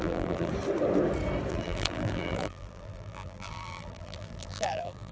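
A steady low rumble that cuts off abruptly a little under two and a half seconds in, followed by a quieter stretch in which a goose honks near the end.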